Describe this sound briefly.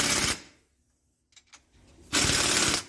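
Pneumatic impact wrench hammering as it runs down the cylinder head bolts of a WD615 diesel engine during head fitting.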